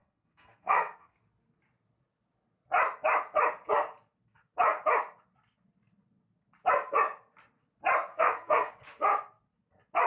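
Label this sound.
dog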